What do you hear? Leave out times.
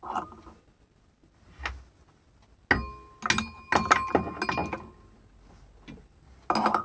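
Tap turned by hand in a mini mill's drill chuck, threading a hole in aluminium: scattered metallic clicks and clinks with a brief ring.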